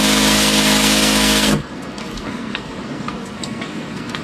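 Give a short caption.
Kawasaki 2-in-1 battery knapsack sprayer's electric pump running and forcing a hissing spray out of the nozzle.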